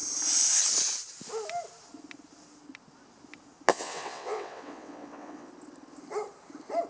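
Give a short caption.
Backyard consumer fireworks.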